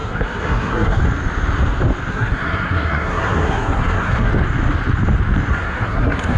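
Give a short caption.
Dualtron electric scooter pulling away and riding at speed.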